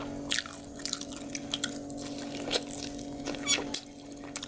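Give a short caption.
Close-miked chewing of a mouthful of chicken biryani, with many short mouth clicks.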